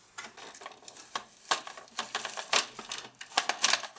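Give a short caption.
Plastic parts of a Bruder MAN toy garbage truck clicking and rattling as they are worked by hand. A few separate clicks come first.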